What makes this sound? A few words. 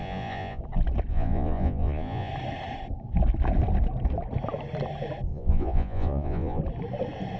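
scuba regulator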